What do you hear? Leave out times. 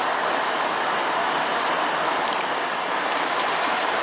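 Steady cabin noise inside an Airbus A320 in flight: a constant rush of airflow over the fuselage mixed with the drone of its IAE V2500 turbofan engines, heard from a window seat.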